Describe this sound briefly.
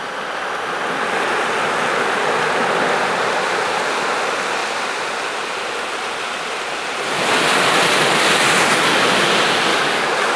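Ocean surf washing onto a sandy shore and rocks.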